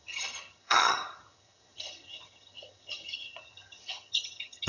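A steel spoon knocking and scraping in a plastic strainer over a steel pot as soaked, mashed tamarind pulp is worked through it. One loud knock about a second in, then lighter clinks and scrapes, and a sharp click near the end.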